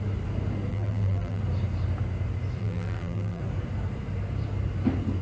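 Steady low engine drone of street traffic, with one sharp knock about five seconds in.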